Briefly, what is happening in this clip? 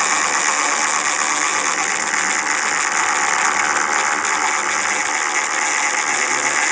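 Miniature dynamo driving a scale model drill press through a flat belt.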